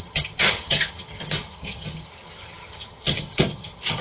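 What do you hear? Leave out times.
Plastic inner back frame of a Samsung Galaxy A51 being pressed down onto the phone, its clips snapping into place: an irregular run of sharp clicks and taps.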